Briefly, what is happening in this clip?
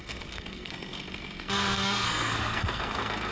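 Stihl MS 200T two-stroke top-handle chainsaw idling and revved up to cut through sycamore limbs.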